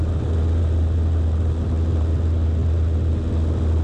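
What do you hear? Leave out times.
Cessna 140A's air-cooled flat-four piston engine and propeller running steadily at a constant setting, a loud even drone with no change in pitch.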